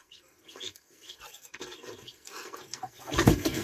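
Muscovy ducklings peeping, many short high calls. A little after three seconds in, an adult Muscovy duck's wings flap loudly as it flies down among them.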